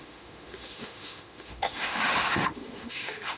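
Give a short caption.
Study papers, notebooks and a plastic file folder being handled and packed into a handbag.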